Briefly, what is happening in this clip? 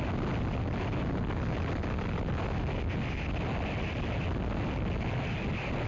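Strong storm wind from Hurricane Sandy's approach buffeting the microphone and rushing through wind-whipped pine boughs as a loud, steady rumble and hiss.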